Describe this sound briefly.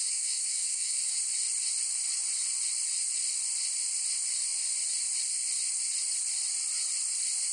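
Steady high-pitched hissing noise with no low end.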